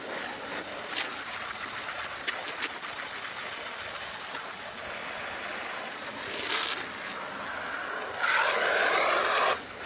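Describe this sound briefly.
Garden hose nozzle on its jet setting spraying water in a steady hiss.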